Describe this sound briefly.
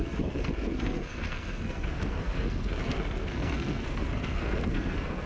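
Wind buffeting an action camera's microphone, with the tyre rumble of a mountain bike ridden fast along a trail.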